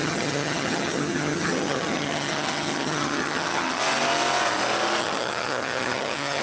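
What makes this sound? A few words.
hot rod engine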